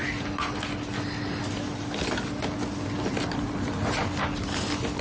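A cardboard toy box with plastic windows being handled and picked at by hand while it is being opened: one sharp click about half a second in, then faint scattered taps and rustles of the packaging.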